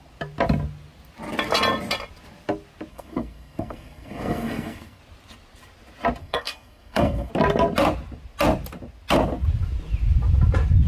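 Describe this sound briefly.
Chopping with a blade.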